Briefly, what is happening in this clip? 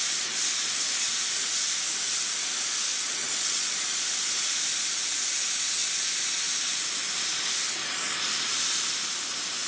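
Gas torch flame hissing steadily as it heats a steel strip red-hot for bending.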